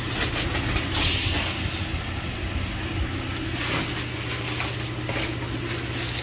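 Steady low hum of an electric air blower running continuously to keep an inflatable water slide inflated, with brief rushes of noise about one and four seconds in.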